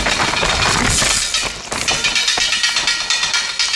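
Downhill mountain bike passing close over rough ground: tyres crunching and the bike clattering, loudest about a second in, followed by a run of quick rattling ticks.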